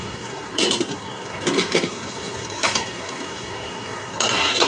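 Chicken sizzling in a thick onion masala in a metal pot while a spoon stirs it, scraping against the pot several times.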